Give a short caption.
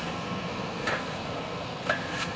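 400-model wood pellet mill running, pressing out pellets: a loud, steady mechanical drone with a hum.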